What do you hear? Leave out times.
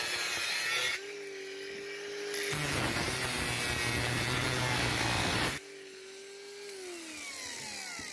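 Parkside angle grinder cutting metal on a vacuum-cleaner motor in about six passes, a loud grinding each time, with the disc whining freely in the short gaps between cuts.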